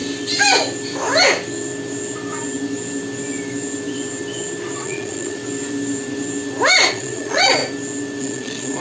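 Dog whining in five short, high cries, each rising then falling in pitch: two close together near the start, then three more in the second half, over a steady low hum.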